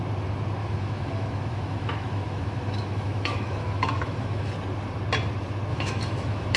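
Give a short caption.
Chicken frying in a stainless steel pot: a steady sizzle over a low hum, with scattered sharp clinks and knocks of utensils and ingredients against the pot.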